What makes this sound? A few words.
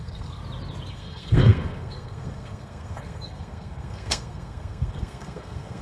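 door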